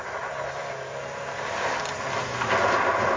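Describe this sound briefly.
A Rover car with a tipper truck close behind drives along a loose gravel lane, making a loud, rushing noise of tyres on gravel. The noise builds.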